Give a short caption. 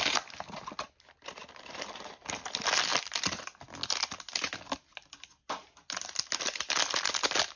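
Plastic and foil blind-bag packaging crinkling as hands unwrap it and pull out the inner wrapper, in irregular bursts with short pauses.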